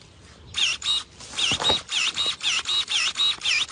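Cordless electric pruning shears working: about ten quick strokes, roughly three a second, starting about a second in. On each stroke the motor's whine dips in pitch as the blades close and rises again as they reopen.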